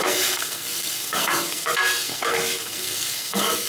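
A metal spatula scraping and clanking across the steel top of a Blackstone griddle, in irregular strokes, as it stirs sliced bell peppers and onions. Under the strokes the vegetables sizzle as they fry in oil.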